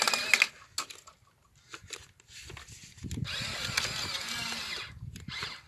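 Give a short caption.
Small geared electric motors of a 1/12-scale Hobby Engine RC crawler crane whining in repeated start-stop bursts as it drives and manoeuvres, with short silences between.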